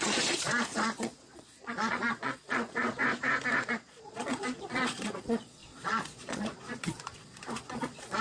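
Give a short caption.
Ducks quacking in a long series of short, repeated calls.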